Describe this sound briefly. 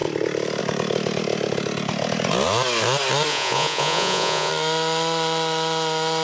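Two-stroke chainsaw cutting into a pine trunk.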